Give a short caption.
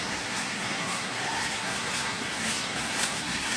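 Freight train of covered hoppers and boxcars rolling past close by, a steady rumble of steel wheels on rail.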